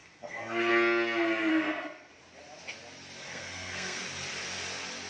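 A cow moos once, loud and drawn out for nearly two seconds, starting about half a second in, its pitch sagging slightly at the end. A quieter, rough, breathy sound follows for about three seconds.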